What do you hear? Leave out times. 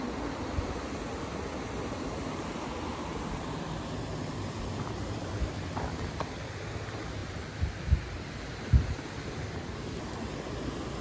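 Steady rush of water pouring over a dam spillway.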